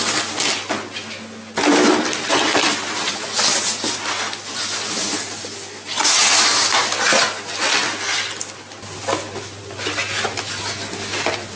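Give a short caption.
A cardboard shipping box being opened by hand: irregular bursts of tape tearing, cardboard flaps scraping and plastic wrap rustling as the items inside are handled.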